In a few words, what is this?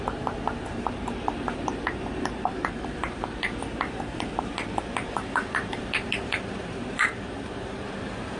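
clicks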